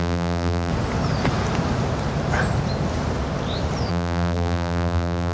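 Outdoor ambience: a steady hush with scattered short, high bird chirps and a faint low hum underneath.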